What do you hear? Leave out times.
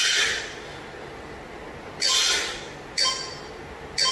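A man breathing hard while holding a plank, with sharp hissing exhales.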